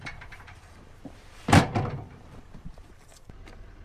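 Cat skid steer's front cab door shut with one loud clunk about two seconds in, among smaller knocks and clicks of climbing into the cab.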